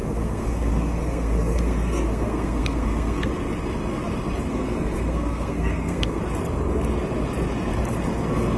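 Street ambience: a steady rumble of road traffic from passing cars, with a few faint clicks.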